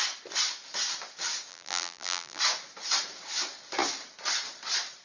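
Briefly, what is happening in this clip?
Leftover undercoat plaster being scraped off a wooden plastering board into a rubbish sack.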